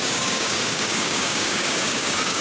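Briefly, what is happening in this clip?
Waterfall's white water rushing over rocks: a steady, even rush of falling water.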